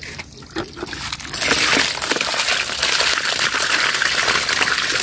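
Water and live stinging catfish poured from a plastic bucket into a plastic mesh basket, starting about one and a half seconds in: a steady splashing as the water gushes through the mesh, with the crackle of the fish landing in the basket.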